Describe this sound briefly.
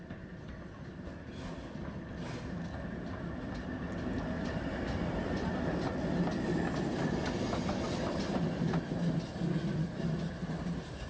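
GWR Grange-class 4-6-0 steam locomotive No. 6880 Betton Grange running slowly on the rails, with wheels clacking over rail joints and points.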